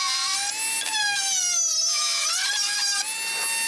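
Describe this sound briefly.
A handheld power tool whining, cutting out briefly with a few clicks.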